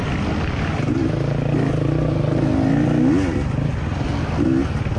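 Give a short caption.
A racing engine running hard, revving up and falling back again and again over a steady low drone.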